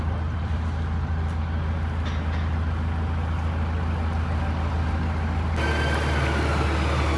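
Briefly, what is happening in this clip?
Narrowboat diesel engine running steadily, a low hum.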